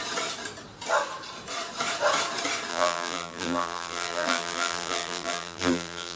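A whisk stirring thick béchamel sauce in a metal pot, in quick irregular scraping strokes, with a sharper knock of the utensil on the pot about six seconds in. Eggs are being beaten in fast so they don't set in the sauce.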